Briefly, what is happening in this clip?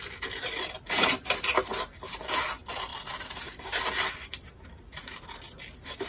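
Scissors cutting through a printed paper sewing pattern: a quiet, irregular run of short snips mixed with the rustle of the paper sheet being turned and handled.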